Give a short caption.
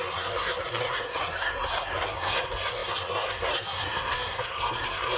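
Cliff seabird colony calling: many black-legged kittiwakes calling at once, overlapping into a steady din with no pauses.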